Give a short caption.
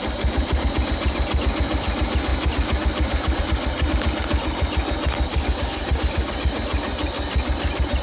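Vehicle engine idling nearby, a rapid, even low chugging. A steady high-pitched whine sits over it.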